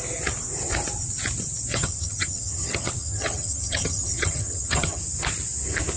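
Footsteps walking at an even pace along a dirt track, about two steps a second, each a short sharp tap.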